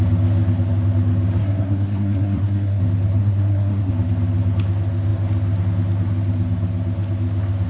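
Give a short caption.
Hydroplane engine running with a steady low drone that keeps one pitch while it slowly fades away.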